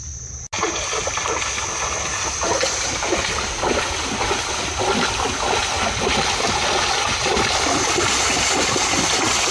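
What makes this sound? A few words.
horse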